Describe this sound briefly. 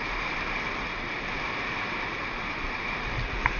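Steady rush and hiss of whitewater rapids churning around a paddle raft.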